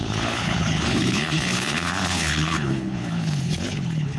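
Motocross dirt bike engine running close by and revving up and down, then settling to a steadier note near the end.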